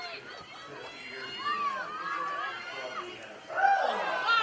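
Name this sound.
shouting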